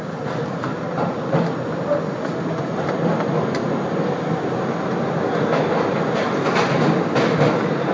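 An R42 subway train running through a tunnel, heard from inside the car: a steady rumble of wheels on rail with irregular clicks and clacks, growing slowly louder.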